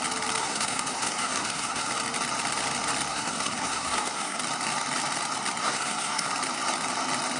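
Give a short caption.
Gold-spark firework fountain (Golden Flower) burning with a steady hissing rush and a dense fine crackle.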